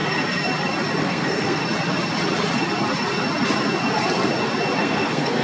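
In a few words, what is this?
ambient noise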